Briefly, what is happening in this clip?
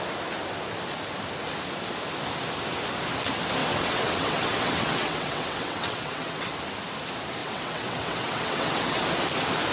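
Steady rushing of a waterfall and river rapids, its loudness stepping up and down abruptly several times.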